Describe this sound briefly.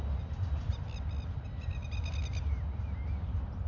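Low, steady rumble of a freight train's container wagons rolling away on the track. Over it, a bird calls several times in rapid runs of short, sharp repeated notes.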